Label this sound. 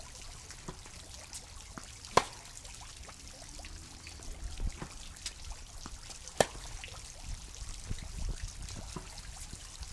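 tennis racquet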